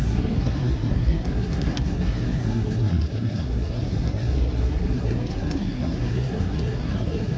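Cabin noise inside an Embraer 190 airliner on its approach: a steady low rumble of engines and airflow, with a brief swell and slight dip in level about three seconds in.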